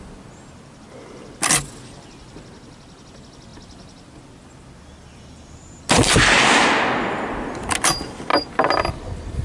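A Winchester 1866 Yellow Boy lever-action rifle in .45 Colt fires once about two-thirds of the way in, a loud blast with a long echoing tail, followed a couple of seconds later by a handful of sharp metallic clicks as the lever is worked. A shorter, quieter crack comes about one and a half seconds in.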